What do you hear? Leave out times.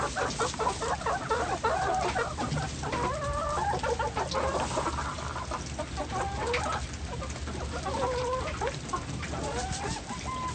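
A flock of backyard hens clucking and calling continually.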